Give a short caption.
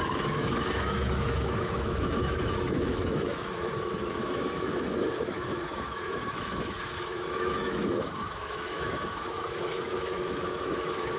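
Boat engine idling unevenly while the boat sits in the water.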